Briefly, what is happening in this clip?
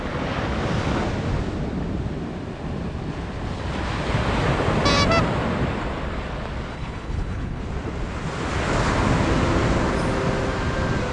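Sea surf breaking and washing up a sandy beach, swelling and falling back in about three slow surges, with wind buffeting the microphone.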